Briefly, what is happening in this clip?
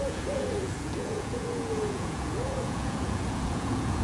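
Common wood pigeon cooing: a string of faint, low coos, each rising and falling in pitch.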